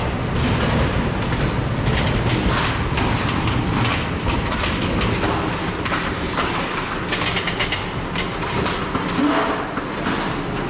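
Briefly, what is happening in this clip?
A truck-mounted crane's engine running steadily, with irregular metal clanks and knocks as salvaged machine parts are lifted and set down.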